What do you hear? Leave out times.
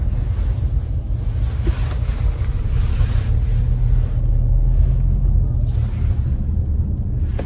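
Steady low rumble of road and engine noise inside a moving car's cabin, with a few swells of rushing noise.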